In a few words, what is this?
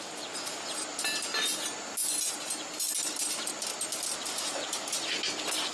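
metal clinking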